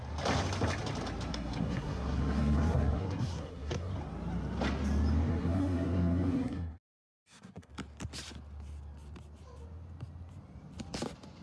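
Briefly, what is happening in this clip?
Natural-gas automated side-loader garbage truck working its lifting arm: the engine revs up and falls back as the hydraulic arm lifts, tips and lowers a trash cart, with several loud bangs of the cart against the truck and the curb.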